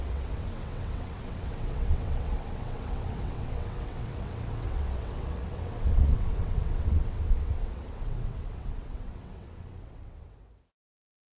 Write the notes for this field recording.
Kaunas botanical garden. Some kind of big round empty sculpture with great echo inside...I tried to sing...